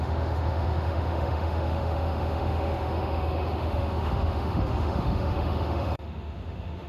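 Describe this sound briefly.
Amtrak passenger train running: a steady low rumble and rattle with a faint steady whine.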